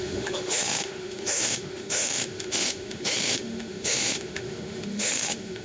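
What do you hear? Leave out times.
Metalworking in a workshop: a machine running with a steady hum, while about nine short, noisy tool strokes come at uneven intervals.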